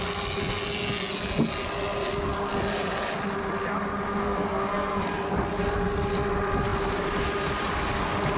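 A boat engine running with a steady hum, under the broad rush of wind and water.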